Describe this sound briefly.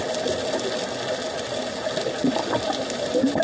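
Underwater ambience heard through a compact camera's housing: a steady muffled hiss.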